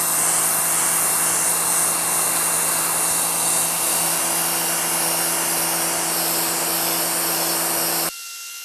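Pressure washer running, its jet hissing steadily on concrete over a steady motor hum. Near the end the sound drops suddenly to a quieter spraying with different hum tones.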